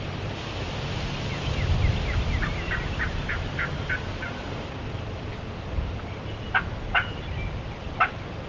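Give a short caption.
Wild turkey calling.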